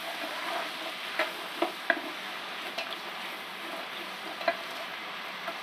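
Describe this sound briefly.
Onions sizzling in hot oil in a pan.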